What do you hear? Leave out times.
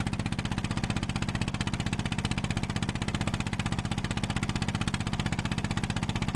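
Engine of a wooden fishing boat running steadily under way, a loud, even low drone.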